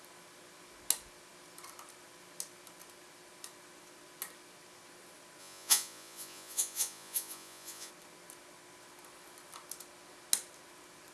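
Irregular sharp metallic clicks of a pick and tension wrench working the pin tumblers in the keyway of a brass Abus 84/70 padlock, about ten clicks with a cluster between five and a half and seven and a half seconds in and the loudest about five and a half seconds in.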